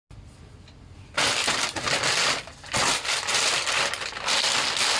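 Close, dense crinkling and rustling of something being handled near the microphone. It starts suddenly about one and a half seconds in and carries on, with a sharper knock about three seconds in.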